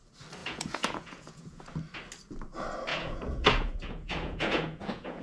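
Handling noise: scattered knocks, clicks and rustling as multimeter test leads are pulled off a thermostat wiring board and moved against foil-wrapped ductwork, with one sharper knock a little past the middle.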